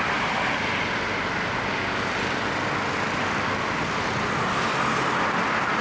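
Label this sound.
jet engine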